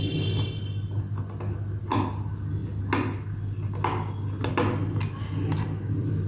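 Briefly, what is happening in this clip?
Small screwdriver working the tight cover screws of a Seagate hard disk drive.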